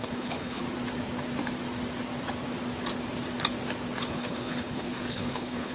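Scattered faint crackles and small clicks of a crumbly homemade chocolate-and-raisin cookie held in gloved fingers, over a steady low hum and hiss.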